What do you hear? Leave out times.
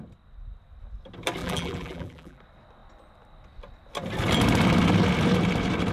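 Small single-cylinder Briggs & Stratton engine on a surface-drive mud motor running.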